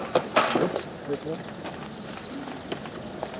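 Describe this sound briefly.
Background voices of people talking.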